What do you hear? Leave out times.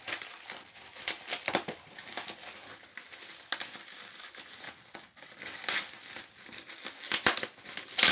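Bubble wrap and plastic packaging crinkling as it is pulled and peeled off by hand.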